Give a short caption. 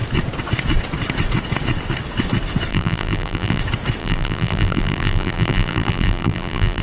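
Horse walking on a rocky dirt trail, heard from the saddle: irregular dull hoof thumps with sharper clicks where shod hooves strike rock.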